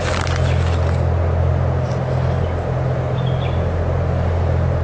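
A steady low hum, with a brief rustle of the plastic bag of chili powder about half a second in as the powder is shaken out over potting soil.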